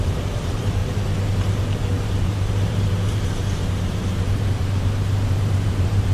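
A steady low mechanical hum, like a machine or motor running, with no change in pitch or level.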